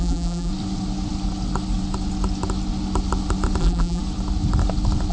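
Small electric canal boat (whisper boat) under way: its electric motor gives a steady hum over a low rumble. From about one and a half seconds in there is a patter of short, light taps of water lapping at the hull.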